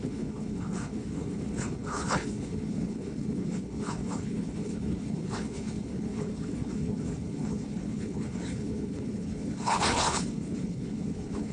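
Fountain pen nib scratching faintly on paper in short cursive strokes, with one louder, longer stroke about nine and a half seconds in, over a faint steady low hum.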